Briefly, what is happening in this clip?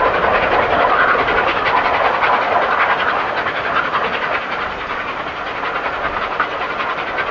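LNER A3 Pacific steam locomotive 60103 Flying Scotsman working under steam as it hauls a passenger train, its exhaust and the train's running merging into a continuous rushing sound.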